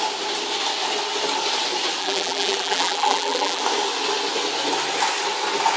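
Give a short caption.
Gilbert American Flyer 499 New Haven S-gauge electric locomotive running on metal track: a steady whir and rattle of its motor and wheels, with no pauses.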